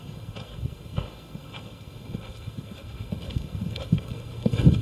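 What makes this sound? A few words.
horse hooves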